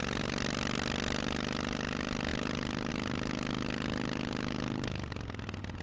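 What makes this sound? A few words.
motorcycle engine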